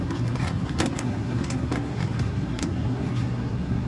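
Foil potato chip bag crinkling and crackling in irregular snaps as a hand rummages inside and pulls out a chip, over a steady low background hum.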